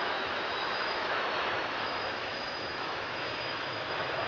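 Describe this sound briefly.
Airbus A350-900 jet engines (Rolls-Royce Trent XWB) during a landing rollout on a wet runway.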